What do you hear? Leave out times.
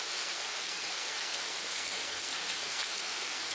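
Steady noise of running or splashing water, with scattered faint ticks and pops.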